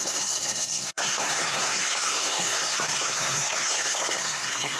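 Wooden spatula stirring and scraping thick ground-rice paste in a hot nonstick pan, over a steady sizzle with a few soft clicks. The sound cuts out briefly about a second in.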